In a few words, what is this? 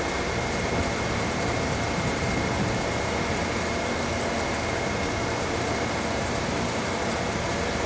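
passenger train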